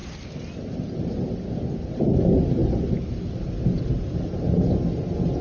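Thunder rumbling low during a rainstorm, with a sudden loud swell about two seconds in that rolls on.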